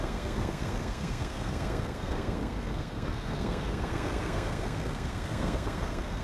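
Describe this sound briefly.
Paramotor engine and propeller running steadily in flight, a continuous drone mixed with rushing air on the microphone.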